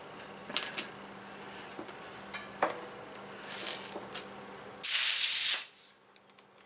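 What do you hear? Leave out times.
Compressed air hissing from a hose-end air chuck on a bicycle tire's valve stem as the rear tire is pumped up, in short bursts each time the chuck is pressed on.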